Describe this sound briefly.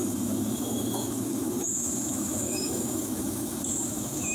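Outdoor street ambience.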